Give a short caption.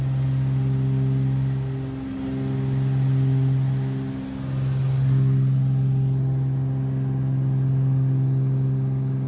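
Cabin drone of a Cessna 402C's twin turbocharged Continental six-cylinder piston engines and propellers in climbing flight: a loud, steady low hum.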